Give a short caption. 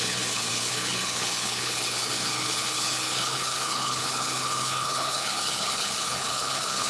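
Taiga Varyag 500 snowmobile's two-stroke engine running under way.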